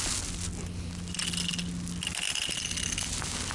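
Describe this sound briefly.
A small speckled trout splashing at the surface while a spinning reel is cranked to bring it in, heard as clusters of short crackles and clicks over a steady low hum.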